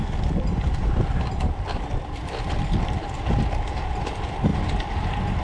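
Road bike rolling fast over a rough, coarse asphalt path, picked up by a handlebar-mounted action camera. There is a loud, steady rumble of wind and road vibration, with constant small knocks and rattles from the bike.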